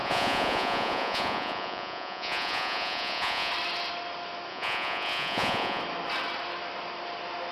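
Running noise of a CNC hydraulic die forging hammer at work: a steady hiss with a constant hum tone, broken by a few sharp metallic knocks. Stretches of brighter hissing come in bursts as die-lubricant spray is blown into the die.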